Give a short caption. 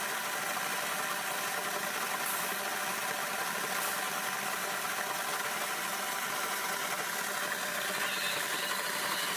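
Variovac Optimus thermoforming packaging machine running with a steady mechanical hum.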